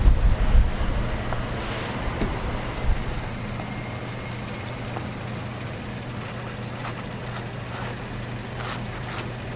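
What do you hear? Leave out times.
Street-food griddle stall at work: a steady low mechanical hum under light clatter of metal utensils.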